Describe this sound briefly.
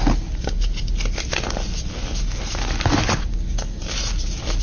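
Hands crushing and rubbing dry cornstarch and gym chalk in a pan: irregular crunching and crumbling of the chalky pieces over a soft, powdery rubbing.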